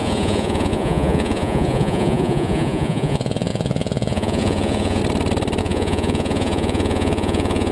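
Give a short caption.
Go-kart engine running at speed under the driver, its note rising and falling with the throttle through the corners.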